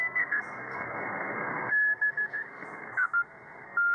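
Morse code keyed as short on-off beeps, heard through a shortwave receiver in upper sideband over a hiss of band noise. The beep pitch steps down twice as the receiver is retuned, and the hiss falls away sharply about halfway through. It is believed to be W1AW's daily Morse code practice transmission.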